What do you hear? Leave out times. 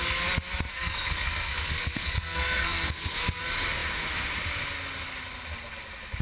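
Rotax 125 two-stroke kart engine running hard while lapping. Its note drops several times as the kart brakes into corners and climbs again on the throttle out of them.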